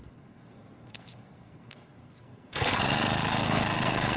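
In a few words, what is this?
engine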